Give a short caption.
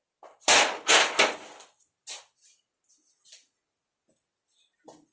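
A sword cutting through a paper grocery bag.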